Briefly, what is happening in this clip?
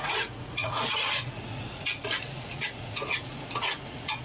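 Metal spatula scraping and clinking against an aluminium pot as chopped onions and vegetables are stirred while they sauté, in irregular strokes, with frying sizzle under them.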